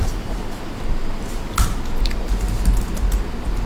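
Typing on a computer keyboard: scattered soft key clicks, with one sharper click about two seconds in.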